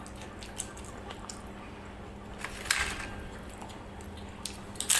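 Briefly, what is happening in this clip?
Mouth-close eating sounds of rice and mung dal eaten by hand: chewing and fingers mixing the wet rice on the plate.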